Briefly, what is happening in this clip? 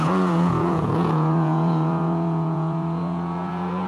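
Lada 2105 rally car's engine revving hard, its pitch climbing and falling through gear changes and corners. The sound breaks off and restarts a few times.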